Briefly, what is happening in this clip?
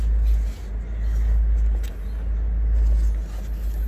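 Plastic bit-set case and its bits being handled.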